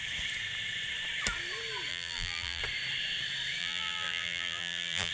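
Steady high-pitched drone of an insect chorus, with a few sharp knocks about one and a half and five seconds in.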